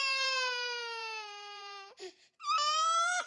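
A baby crying in two long wails. The first slowly falls in pitch and breaks off about two seconds in; the second starts shortly after and is held to the end.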